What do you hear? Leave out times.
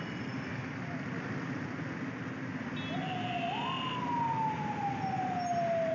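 Siren wailing over steady street noise.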